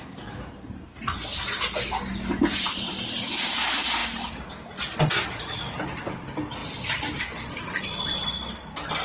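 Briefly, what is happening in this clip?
Wet plaster of Paris slurry being poured and spread over a perforated chalk mould, splashing and sloshing in two spells. There are a few sharp knocks in between.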